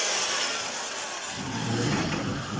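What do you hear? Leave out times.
Electric diamond core drill running as it bores a water-cooled core out of a concrete column: a steady whining grind with a slowly falling tone.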